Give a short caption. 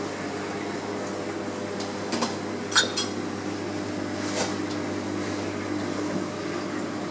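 Reef aquarium pump and water circulation running with a steady hum and liquid wash.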